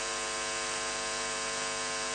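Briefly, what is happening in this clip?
Steady electrical hum from the microphone and sound system, a constant buzz of many even tones with no change, and no speech over it.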